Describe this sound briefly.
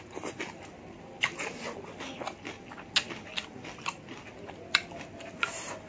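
Close-miked eating of instant noodle soup.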